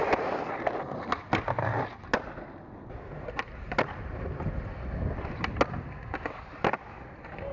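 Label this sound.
skateboard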